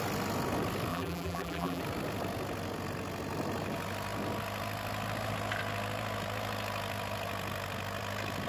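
Fordson Dexta tractor's diesel engine running steadily under load as it pulls a mounted plough through the soil, with black exhaust smoke showing it working hard.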